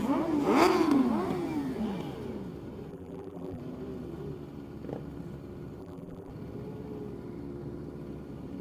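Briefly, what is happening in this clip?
A pack of sport motorcycles riding together, engines revving up and down in turn.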